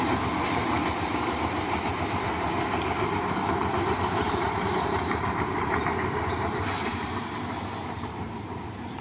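Diesel-electric locomotive running light, its engine running and its wheels clicking over rail joints. The sound gets quieter near the end.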